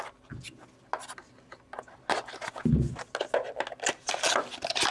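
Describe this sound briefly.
Plastic wrapping being torn and crinkled as a sealed hockey card box and its packs are opened.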